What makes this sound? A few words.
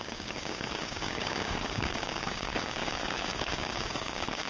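rain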